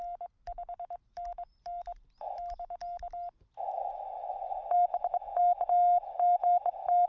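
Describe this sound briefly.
Morse code (CW) from a Yaesu FT-818ND transceiver: one steady tone keyed on and off in dits and dahs without a break. In several stretches the signal is louder and comes with receiver hiss around it.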